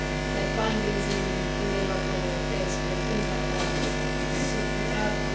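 Steady electrical mains hum with a stack of overtones, with a faint, indistinct voice underneath.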